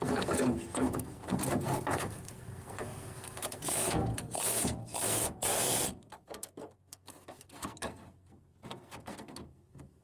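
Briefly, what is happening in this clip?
Power tool working the steel floor pan to free it from the cab mount. First comes a run of short bursts.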